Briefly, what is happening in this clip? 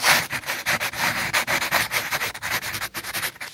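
Paintbrush scrubbing paint onto paper in quick, repeated scratchy strokes.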